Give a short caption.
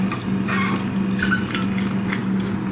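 A metal fork clinking and scraping on a plate at irregular moments, with close chewing sounds, over a steady low hum.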